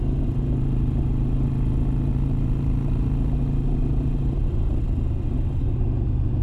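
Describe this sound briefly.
Harley-Davidson Iron 883's air-cooled V-twin running steadily through Vance & Hines Big Radius aftermarket exhaust while the motorcycle cruises down the road.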